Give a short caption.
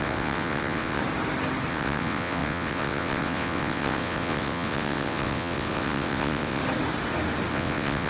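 Stream water rushing over boulders and through a rocky chute, a loud, steady rush of white water.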